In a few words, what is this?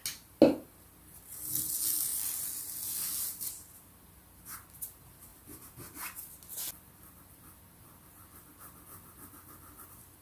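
paintbrush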